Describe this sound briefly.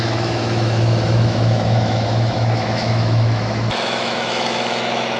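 Fiat 1300 DT tractor's six-cylinder diesel engine running under load.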